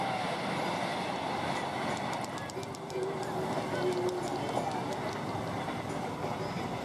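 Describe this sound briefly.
Diesel-hauled passenger trains passing close by, their wheels clattering in a steady rhythm over the rail joints.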